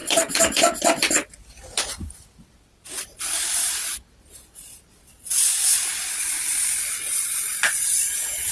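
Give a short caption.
Hand-pump pressure sprayer misting disinfectant onto a portable air conditioner's finned coil.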